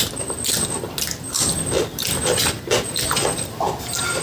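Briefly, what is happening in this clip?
Close-up eating by hand: chewing and mouth smacks of rice with fried vegetables, with fingers mixing the rice on a steel plate, heard as scattered short clicks and smacks.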